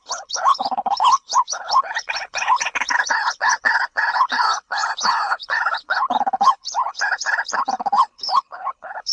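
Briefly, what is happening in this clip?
White-breasted waterhen chicks calling for their mother: a fast, continuous run of high peeping notes over a lower, rapid chatter.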